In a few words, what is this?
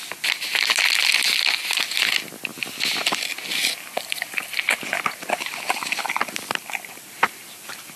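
dog chewing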